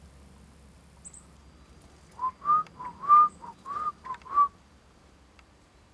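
A person whistling a short phrase of about eight clear notes that alternate between a lower and a slightly higher pitch, starting about two and a half seconds in.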